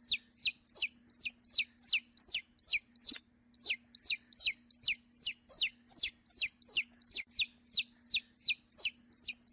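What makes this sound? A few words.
chick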